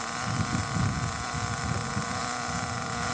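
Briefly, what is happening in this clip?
HPI Savage XL 5.9 nitro engine idling steadily at a constant speed while it is broken in at standstill.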